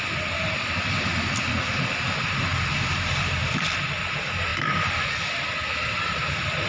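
Steady mechanical hum in the background, with a few sharp metallic clicks of hand tools and timing chain being handled on a Hyundai i10 Grand diesel engine; the loudest click comes about five seconds in.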